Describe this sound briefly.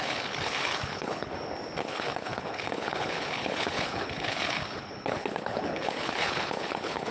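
Low-altitude fireworks display.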